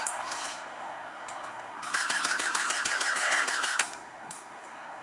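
Airsoft rifle firing one fully automatic burst of about two seconds, a rapid string of clicking shots, starting about two seconds in.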